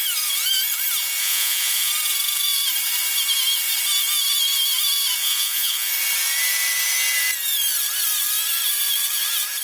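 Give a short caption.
Handheld rotary tool with a diamond cutoff wheel cutting into wood, a steady high whine whose pitch wavers and dips as the wheel bites into the frame.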